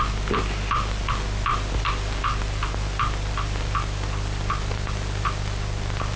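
Hoofbeats of a horse drawing a cab, an even clip-clop at about three beats a second that grows fainter and dies away as the cab moves off. A steady low hum runs underneath.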